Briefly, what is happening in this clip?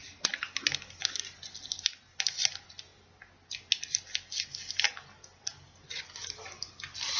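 Reese's peanut butter cup wrappers, the outer plastic and the paper cup, crinkling and tearing as they are peeled off by hand, in irregular crackly bursts.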